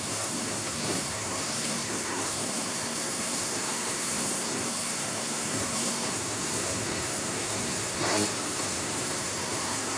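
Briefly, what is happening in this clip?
Karcher electric pressure washer running steadily: the pump motor's constant hum under the hiss of the high-pressure water jet spraying onto a plastic sun lounger.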